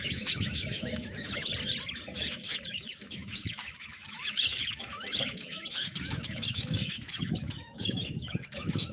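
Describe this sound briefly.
A flock of budgerigars chattering and chirping together, a continuous busy warble of many birds.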